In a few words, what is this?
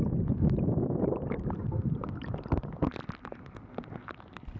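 boat wake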